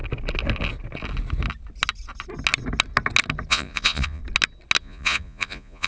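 Scraping and rubbing from a camera being pulled out of a wooden nest box, then a run of sharp, irregular clicks and knocks, several a second, as the camera rig is handled against the wood.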